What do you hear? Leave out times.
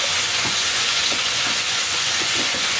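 Chicken pieces sizzling steadily in hot oil in a nonstick wok while being stirred and turned with a wooden spatula, with occasional scrapes of the spatula against the pan.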